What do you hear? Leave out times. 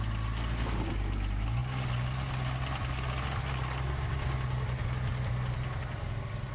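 A 4x4 truck's engine running at low revs as it crawls over rocks and mud.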